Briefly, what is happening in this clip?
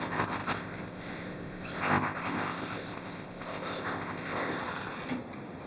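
Soft, irregular rustling and scratching over a steady hiss.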